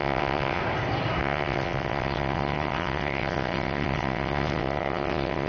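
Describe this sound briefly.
Distant MLW diesel-electric locomotives with ALCO 251 engines hauling a freight train: a steady low engine drone.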